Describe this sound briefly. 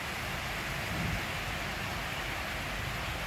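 Steady rain falling on rooftops and a wet street, an even hiss that does not let up.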